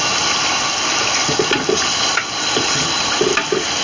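Calamarata pasta in pumpkin cream bubbling and sizzling in a frying pan over a high flame, with a wooden spoon stirring through it.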